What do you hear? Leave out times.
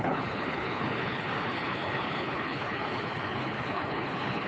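Jet aircraft engines running, a dense roar with a high whine that slides slowly down in pitch.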